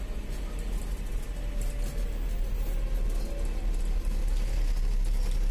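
Large vehicle's engine running, heard from inside its cab as it rolls slowly along: a loud, steady low rumble that grows louder about two-thirds of the way through.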